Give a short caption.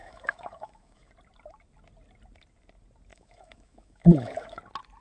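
Water sloshing and gurgling around a camera held underwater while spearfishing.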